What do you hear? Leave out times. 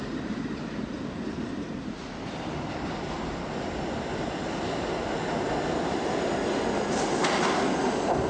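New York City Subway C trains in a station: one runs out with a steady rumble of wheels, rail-joint clicks and a brief high wheel squeal.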